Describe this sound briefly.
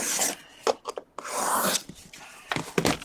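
Packaging torn and crinkled as a sealed aluminium trading-card briefcase box is unwrapped, in irregular stretches of rustling with scattered sharp clicks and knocks.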